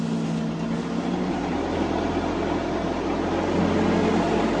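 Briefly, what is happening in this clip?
Dennis Dart SLF bus's diesel engine with a blown exhaust, heard loud from inside the bus.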